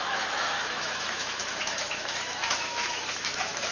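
Congregation applauding steadily, with some laughter mixed in.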